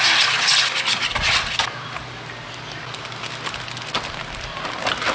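A whisk beating a thick marinade in a plastic bowl, scraping and clicking against the sides, loudest in the first two seconds. About four seconds in, a plastic zip-top bag rustles and crinkles as the marinade is poured into it.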